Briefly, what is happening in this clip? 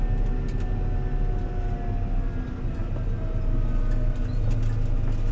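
Fendt 724 Vario tractor's six-cylinder diesel engine running steadily under way, heard from inside the cab, with a faint whine that slowly falls in pitch.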